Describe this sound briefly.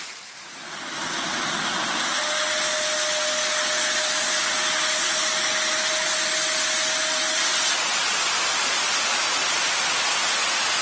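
G-70 hybrid rocket engine firing on a horizontal test stand.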